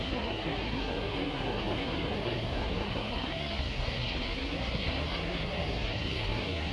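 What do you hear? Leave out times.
Steady, loud rush of airflow over a wing-mounted camera's microphone on a glider in flight, an even roar with no breaks.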